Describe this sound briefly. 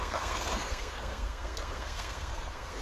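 Wind buffeting a GoPro's microphone with a steady low rumble, over the wash of stream water, with a few light clicks.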